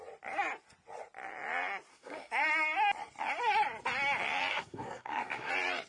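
Spotted hyena squealing and yelping in distress, several wavering high-pitched cries in a row, while a donkey holds its ear clamped in its teeth.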